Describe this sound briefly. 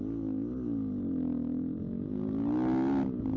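Pitster Pro LXR250f dirt bike's 250cc single-cylinder four-stroke engine under race throttle, its pitch climbing and dropping again and again as the rider opens and closes the throttle, with a few short clattering knocks along the way.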